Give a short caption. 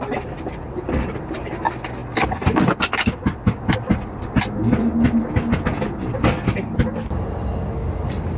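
Irregular clicks, knocks and light rattles of hands and a screwdriver working on an outboard motor's wiring connectors and control box as it is disconnected from the boat.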